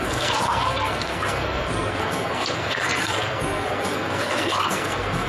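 Water poured from a steel glass into a pan of whisked yogurt and gram flour, splashing and dripping in a few short pours, about a second, three seconds and five seconds in.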